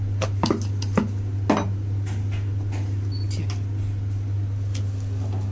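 Hands working rolled dough on a ceramic plate: three sharp clicks about a half, one and one and a half seconds in, then fainter taps, over a steady low hum.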